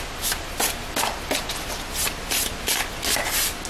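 A tarot deck being shuffled and handled by hand: about nine short, sharp card snaps and slaps at uneven intervals.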